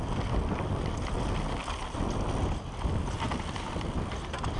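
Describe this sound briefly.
Wind buffeting an action camera's microphone on a downhill mountain bike run, over the rumble of knobby tyres and the rattle of the bike on a dry dirt trail, with a couple of sharp clicks.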